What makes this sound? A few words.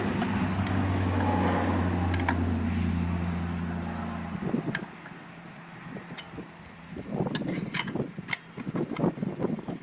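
motor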